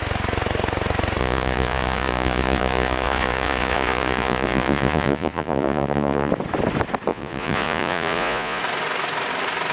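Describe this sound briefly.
Montgomery Ward Evergo industrial ceiling fan (Model E-3) running: a steady motor hum with the rush of the spinning blades.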